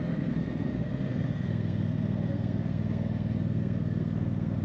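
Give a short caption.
Motorcycle engine running at riding speed, heard from the rider's seat as it crosses a steel grate bridge deck, with tyre and wind noise.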